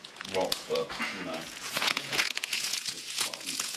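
Plastic packing tape crinkling and crackling as it is cut with a utility knife and pulled off a bound person, in a dense run of small crackles that gets busier about halfway through.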